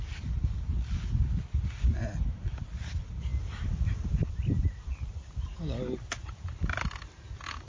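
Outdoor farmyard ambience: an irregular low rumble on the microphone with a few faint, brief animal calls, one of them about five and a half seconds in.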